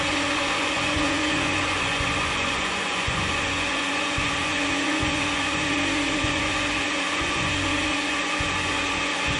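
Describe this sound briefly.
Countertop glass-jar blender motor switching on and running steadily with a constant whine, puréeing a jar of beans into a smooth blend.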